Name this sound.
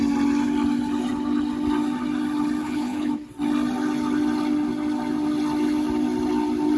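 steam whistle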